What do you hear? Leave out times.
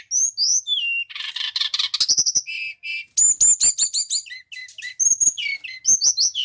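A male Sikatan Rimba Dada Coklat (jungle flycatcher) from Bali singing in full voice. A few short notes come first.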